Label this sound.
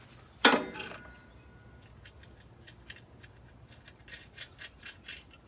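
metal hardware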